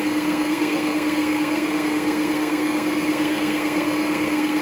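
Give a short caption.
High-speed two-colour napkin paper making machine running at about 1080 sheets a minute: a steady mechanical hum with one constant drone over a fast, even rattle.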